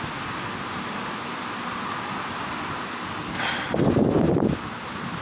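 Steady wind on the microphone on an open field, with a small bump just after the start. About three and a half seconds in comes a loud, short cluster of low thumps and knocks lasting under a second.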